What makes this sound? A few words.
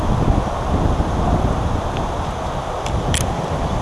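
wind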